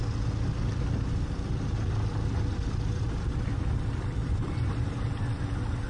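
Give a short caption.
Honda 90 four-stroke outboard motor running steadily, an even low hum that keeps the same level throughout.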